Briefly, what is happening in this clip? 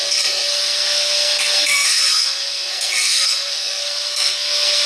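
Electric angle grinder running at a steady whine while its disc grinds the cut end of a steel truck frame rail, smoothing off the sharp flashing left by the cut. The grinding noise swells and fades each time the disc bears on the metal.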